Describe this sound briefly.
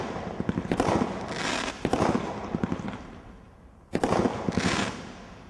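Brothers Pyrotechnics 'Ninjas Time' 19-shot combination roman candle firing.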